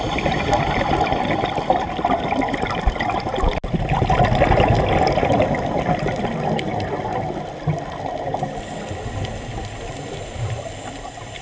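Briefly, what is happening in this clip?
Scuba breathing through a regulator heard underwater.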